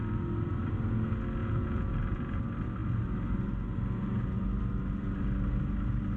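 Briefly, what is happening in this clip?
Hatchback race car engine running hard, heard from inside the cabin, its pitch rising and falling through gear changes.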